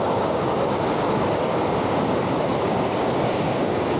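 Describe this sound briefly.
Waterfall in heavy flow, water pouring over rock ledges in a steady rush.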